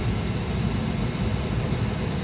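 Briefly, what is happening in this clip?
Steady airliner cabin noise in flight, a constant rumble heaviest in the low end with a faint steady hum over it.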